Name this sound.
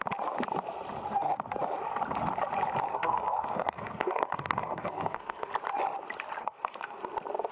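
underwater water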